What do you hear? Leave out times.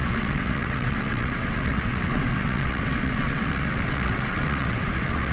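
A steady mechanical drone with a hiss on top, unchanging throughout, like a running engine or machine nearby.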